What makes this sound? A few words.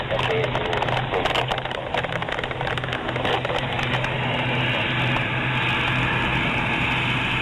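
turboprop aircraft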